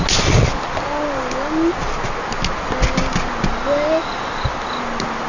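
Wood campfire crackling, with one sharp loud pop about a third of half a second in and a few lighter ticks after. Faint low wavering calls come and go in the background.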